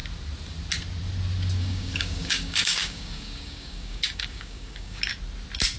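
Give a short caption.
Smith & Wesson M&P Shield 9mm pistol being reassembled by hand: the slide, with a DPM recoil spring assembly fitted, is worked back onto the frame in a series of sharp metallic clicks and clacks.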